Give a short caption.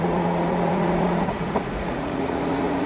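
Subaru Impreza WRX's turbocharged flat-four, with an aftermarket Invidia cat-back exhaust, heard from inside the cabin under hard track driving: the engine pitch climbs and drops repeatedly as it pulls through the gears and backs off for corners. A few short sharp knocks are heard along the way.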